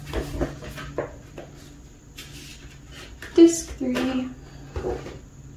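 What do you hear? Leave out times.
Hands handling a DVD digipak: discs are taken off and pressed back onto the tray hubs and the card pages are moved, in a series of light clicks and rustles.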